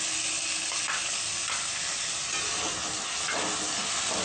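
Diced tomatoes hitting hot oil in a kadhai of frying potato, carrot and onion, setting off a sizzle that jumps up at once and then holds steady. A spatula scrapes against the pan every second or so as the vegetables are stirred.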